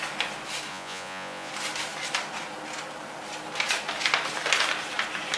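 A sheet of A4 paper being folded and pressed flat by hand: soft rustles and crackles, busiest about three and a half to four and a half seconds in.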